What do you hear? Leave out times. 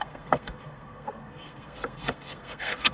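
Kitchen knife slicing raw pork neck on a wooden cutting board: faint scraping strokes of the blade through the meat, with scattered sharp taps of the knife and meat against the board.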